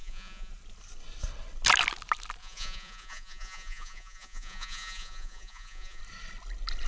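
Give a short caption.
Shallow sea water sloshing and splashing as feet kick in it, with a series of sharp splashes.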